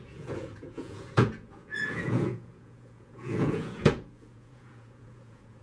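Wooden kitchen drawer being pulled open and pushed shut: sliding noise with sharp knocks, the loudest a bang about four seconds in as it closes.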